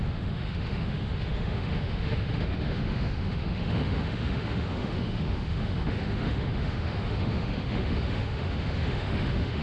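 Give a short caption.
Steady wind noise on the microphone of a gravel bike riding at speed, with the rush of tyres rolling on a gravel road.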